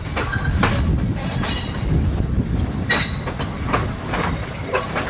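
Passenger coach wheels rolling over rail joints and points, heard from an open coach window: a steady low rumble with irregular sharp clacks, and a brief wheel squeal about two and a half seconds in.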